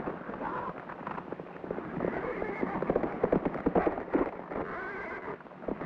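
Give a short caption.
A black Arabian stallion neighing several times and fighting a lasso rope.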